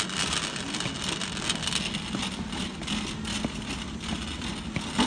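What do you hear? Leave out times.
Metal shopping cart rolling over a concrete floor with a steady rattle, with boot footsteps and a few sharp clicks.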